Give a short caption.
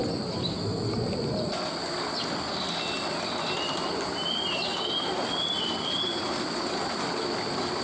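A dove cooing low and repeatedly in the background.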